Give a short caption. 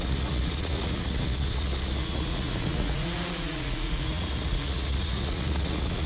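Quadcopter drone's electric motors and propellers running close to the microphone, a loud continuous hum.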